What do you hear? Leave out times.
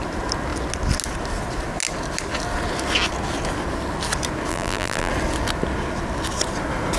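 Mountain bike rolling over a loose dirt and sand trail: a steady low rumble of tyres on the ground.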